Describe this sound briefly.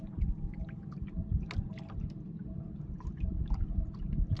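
Sea water lapping and sloshing against the hull of a small fishing boat (bangka), over a steady low rumble, with irregular knocks and splashes.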